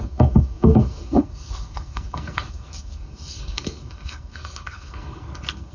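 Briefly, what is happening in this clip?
Hands handling painting supplies on a cutting mat: light rustling and scraping.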